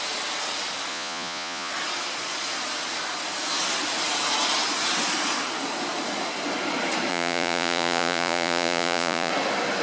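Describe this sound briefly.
A two-car electric tram runs past close by on snow-covered track.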